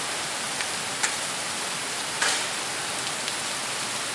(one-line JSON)
{"title": "Nonntaler Hauptstraße, Salzburg, Österreich - Heavy Rain and Hail", "date": "2021-06-24 16:04:00", "description": "Regen und Hagel.Rain and Hail.", "latitude": "47.80", "longitude": "13.05", "altitude": "435", "timezone": "Europe/Vienna"}